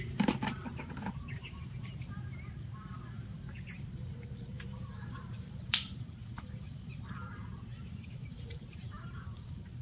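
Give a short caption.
Outdoor ambience: scattered short chirps over a steady low hum.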